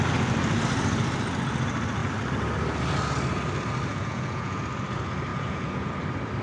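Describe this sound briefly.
Steady hum of road traffic.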